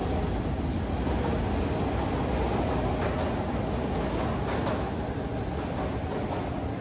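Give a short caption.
SEPTA Market–Frankford Line subway train running past the platform in an underground station.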